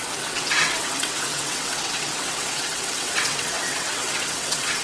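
Rice-flour and drumstick-leaf rotti deep-frying in hot oil in an iron kadai: a steady sizzle, with a few sharper bursts about a second in and again after three seconds as a metal slotted spoon stirs the oil.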